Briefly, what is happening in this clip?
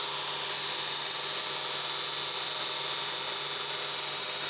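A 2x42 belt grinder running steadily: an electric motor hum under the hiss of the abrasive belt grinding steel.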